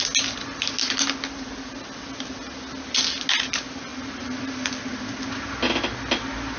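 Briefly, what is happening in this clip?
Small clicks and light rustling as a thin beaded chain necklace and its packaging are handled and untangled by hand.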